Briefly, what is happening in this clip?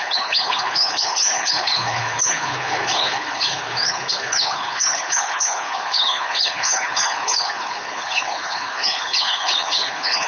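Young male olive-backed sunbird singing hard and continuously: a fast, unbroken run of high, sharp chirps and trilled phrases. A steady background hiss runs underneath.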